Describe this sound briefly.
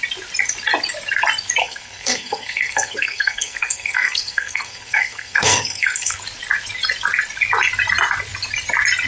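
Chicken pieces frying in oil in a pan: a steady sizzle full of irregular crackles and small pops.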